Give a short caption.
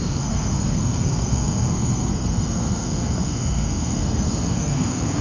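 Steady, unbroken high-pitched chorus of insects trilling in grass, with a low outdoor rumble beneath it.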